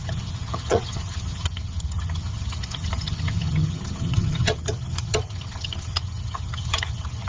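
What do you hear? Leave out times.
Dried squid frying in oil in a stainless steel skillet: a steady sizzle broken by many sharp pops and clicks, with metal tongs tapping against the pan as the pieces are turned and lifted out.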